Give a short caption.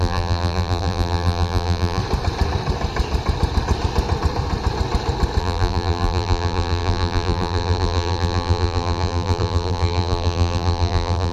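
Single-cylinder diesel engine of a two-wheel power tiller running steadily with a fast, even putter as the tiller is driven through a wet field.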